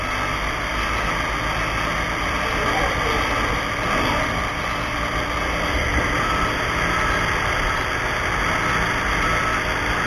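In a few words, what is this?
fire truck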